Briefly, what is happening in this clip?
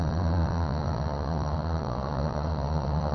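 Low steady rumble of the distant Atlas V rocket climbing away.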